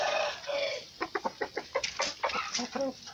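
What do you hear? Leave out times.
Chickens calling.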